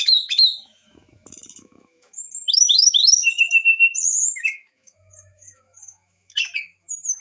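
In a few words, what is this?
flycatcher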